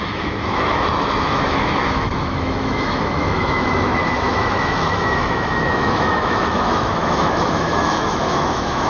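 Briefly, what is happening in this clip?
Airbus A319 jet engines on final approach.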